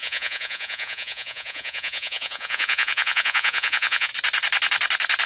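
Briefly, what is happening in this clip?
Handheld spirit box (a radio scanner sweeping rapidly through stations).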